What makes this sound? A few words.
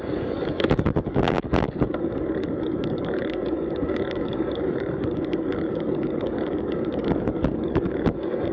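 wind noise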